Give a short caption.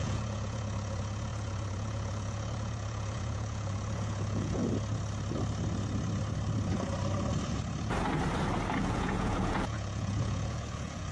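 Engine running steadily.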